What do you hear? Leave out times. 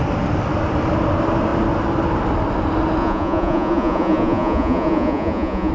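EP07 electric locomotive hauling a passenger train pulling slowly out along the platform: a steady loud running noise of the locomotive and its wheels on the rails.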